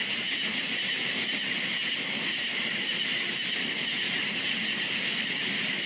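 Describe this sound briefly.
Night chorus of crickets chirping in a rapid, even pulse.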